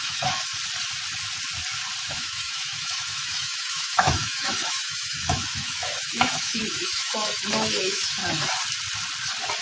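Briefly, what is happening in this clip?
Sliced onions, green bell pepper and tomatoes sizzling steadily in a non-stick frying pan while a wooden spatula stirs them, with sharp knocks of the spatula against the pan now and then.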